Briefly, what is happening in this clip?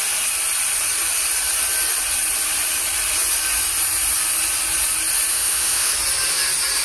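Angle grinder with a thin 0.4 blade, mounted in a wheeled guide base, running steadily as it is pushed along a floor-tile joint, grinding out the grout.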